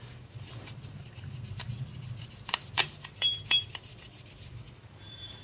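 A cloth rubbing over the base of a CPU cooler, wiping its contact plate clean, soft and quiet, with a run of small ticks and a few louder clicks about two and a half to three and a half seconds in. A faint low hum lies underneath.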